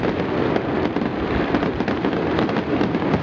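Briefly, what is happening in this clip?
Large fireworks display: a dense, continuous barrage of shell bursts and crackling.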